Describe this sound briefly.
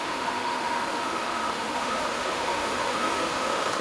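Champion 3500-watt portable generator's single-cylinder four-stroke engine running steadily, just started on two-year-old stabilized fuel.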